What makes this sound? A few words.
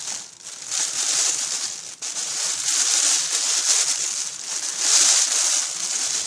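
rustling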